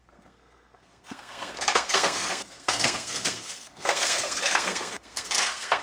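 Shattered tempered safety glass of a shower door being pushed out through a towel, the crumbled pieces crunching and falling in several loud bursts, starting about a second in.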